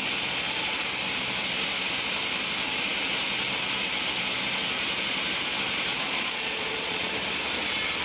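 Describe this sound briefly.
Vertical band sawmill's blade cutting lengthwise through a meranti log: a loud, steady, high hiss over the machine's running.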